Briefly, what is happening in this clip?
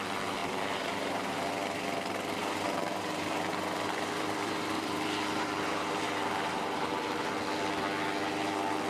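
A small piston-engine helicopter's engine and rotor run steadily as it lifts off its dolly and hovers.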